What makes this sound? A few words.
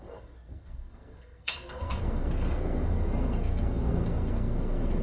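floor machine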